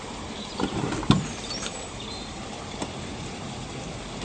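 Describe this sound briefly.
Scattered knocks and clicks from a metal Mamod toy traction engine being handled while its front axle is bent back into place.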